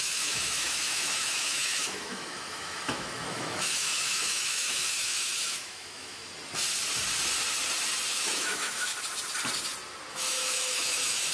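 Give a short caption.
Automatic drilling and tapping machine at work.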